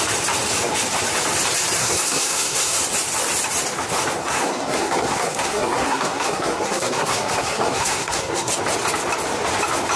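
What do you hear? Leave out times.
A train of steel coal wagons on 762 mm narrow-gauge track rolling past close by, wheels clattering over the rails in a steady loud din.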